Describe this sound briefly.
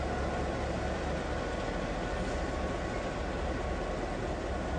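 Steady low hum and whir of stationary Taiwan Railway E200-series electric locomotives at close range, with a few faint steady tones above it.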